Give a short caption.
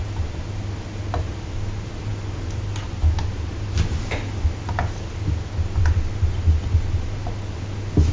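Soldering iron and solder wire working along the solder pads of a motherboard: faint, irregular small clicks and ticks, about ten in all, over a low steady hum.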